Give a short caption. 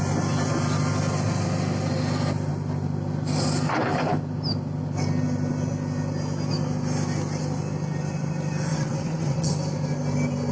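JCB backhoe loader's diesel engine running steadily under digging work.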